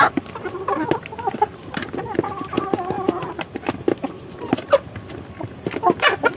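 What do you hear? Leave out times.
Hens clucking in short bursts while pecking greens from a metal tray. Their beaks make many sharp taps, a few of them loud.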